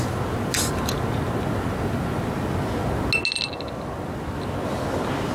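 Glass 40-ounce bottle being handled against a bench: a few light knocks early, then a sharp clinking rattle with a brief ring a little past halfway, over steady outdoor noise.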